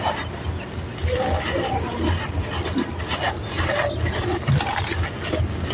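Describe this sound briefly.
Handfuls of dry crumbled red dirt pouring and trickling onto a pile of grit, with gritty crunching and scattered small clicks as grains and crumbs land and fingers rake through them.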